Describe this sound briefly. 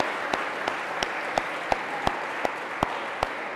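Audience applauding.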